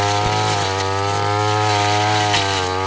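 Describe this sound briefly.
Yasuka petrol brush cutter running hard.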